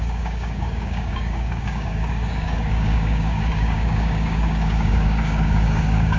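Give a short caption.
Diesel engine of heavy earthmoving machinery running steadily.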